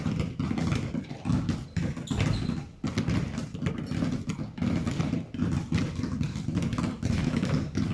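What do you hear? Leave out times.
Many basketballs being dribbled at once on a gym floor: a dense, continuous patter of overlapping bounces.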